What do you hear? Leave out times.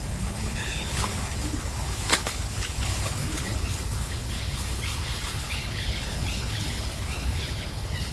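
Outdoor ambience: a steady low rumble.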